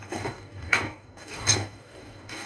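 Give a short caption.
Metal ladle stirring thick potato and pea curry in a cooking pan.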